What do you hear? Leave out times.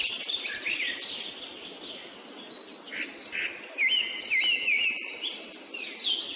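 Birdsong.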